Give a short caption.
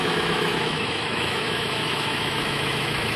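An engine idling steadily, with a low even hum.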